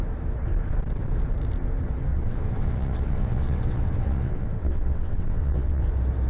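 Semi truck driving at highway speed, heard from inside the cab: a loud, steady low rumble of engine, tyres and wind.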